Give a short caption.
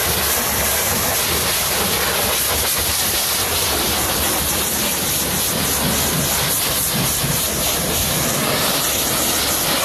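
Pressure washer wand spraying a high-pressure jet of water onto a car's body to rinse off foam. The steady hiss of the spray shifts in tone as the jet moves across the panels, wheel and windscreen.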